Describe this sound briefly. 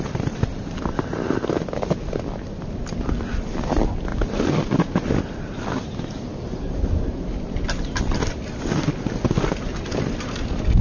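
Footsteps in snow, slow and irregular, with faint rustling between them.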